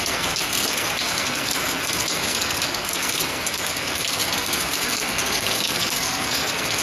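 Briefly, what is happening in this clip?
Steady rain: a constant hiss dotted with many small drop ticks, with a few louder drops standing out.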